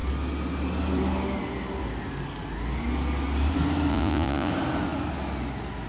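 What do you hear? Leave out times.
Crane Carrier cab-over rear-loader garbage truck's diesel engine running down the street, with a wavering whine that rises and falls over a low rumble.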